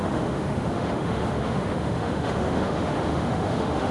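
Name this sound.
car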